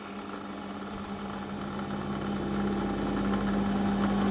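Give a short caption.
Metal lathe running with a steady hum while a 1/4 inch twist drill in the tailstock bores into a spinning phosphor bronze bar.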